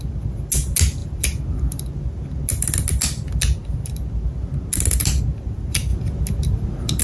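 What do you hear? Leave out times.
Zirconium Metal Toys DZ Top D fidget clicking as its two metal bars are flipped and pivoted by hand: sharp, crisp clicks at an uneven pace, often in quick pairs or small bunches.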